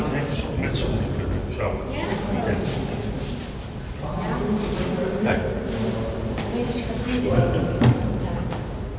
The Turkish Bazaar, Acre, Israel - Tourists in Mosque
Tourists in Mosque